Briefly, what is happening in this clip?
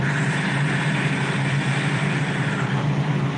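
Steady low machine hum.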